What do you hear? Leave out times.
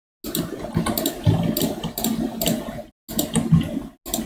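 Computer keyboard keys and mouse buttons clicking in quick runs, in several bursts with dead-silent gaps between them.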